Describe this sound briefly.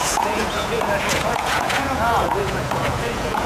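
A one-wall handball rally: irregular sharp smacks of a hand striking the small blue rubber ball and the ball hitting the concrete wall and court. Voices talk and call out throughout.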